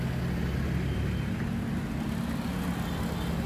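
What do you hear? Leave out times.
Engines of modified race pickup trucks running at low speed as the trucks drive slowly past one after another. A steady low engine hum swells and fades as each truck passes.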